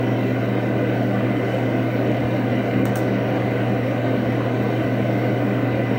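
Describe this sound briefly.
Steady low hum with a faint even hiss, unchanging throughout.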